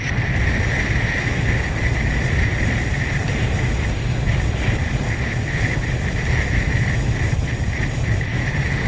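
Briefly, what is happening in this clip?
Water ski skimming across a boat's wake at racing speed: a steady rush of wind and spray on the microphone, with a steady high-pitched whine running through it.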